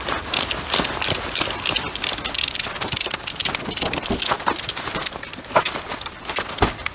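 A hand tool working the bolts on a motorcycle engine's stator side cover: a string of irregular sharp metal clicks and clinks, with one louder knock near the end.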